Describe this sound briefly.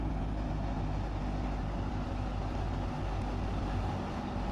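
Massey Ferguson 240 tractor's three-cylinder diesel running steadily under load, driving a wheat thresher through its PTO shaft. The thresher's drum and fan add a dense, even rush over the engine's drone.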